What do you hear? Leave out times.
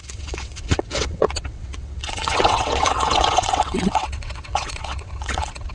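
Water poured from a glass carafe into a pour-over coffee filter cone sitting on a mug, among several sharp clicks and knocks of kitchenware being handled.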